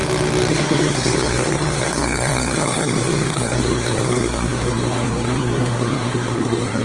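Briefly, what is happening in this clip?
Propeller engines of three radio-controlled scale warbirds (an Aichi D3A Type 99 carrier bomber, a P-47 Thunderbolt and a J2M Raiden) flying together. Their overlapping engine notes make a steady drone, and the notes rise and fall in pitch as the planes throttle, turn and pass.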